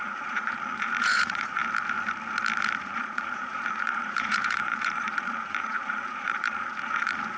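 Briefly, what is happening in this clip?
Wind and road noise rushing over a camera carried on a racing road bike at speed, fluctuating steadily, with frequent sharp clicks and rattles from the bike and mount.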